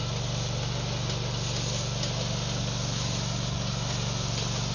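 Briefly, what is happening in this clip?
Small engine of a walk-behind motor unit running steadily as it drives a front-mounted hay pusher through cut hay on a steep slope.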